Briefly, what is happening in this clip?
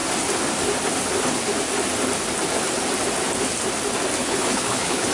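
Typhoon rainwater pouring down a pebble-studded stone wall like a small waterfall and splashing onto wet tiled paving, with the rain falling around it: a steady rushing of water.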